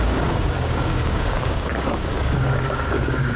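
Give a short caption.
Jeep crawling slowly over a rocky trail: a steady low engine rumble, with scattered knocks and crunches as the tyres roll over rock.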